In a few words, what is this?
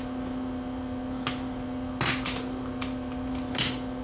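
razor blade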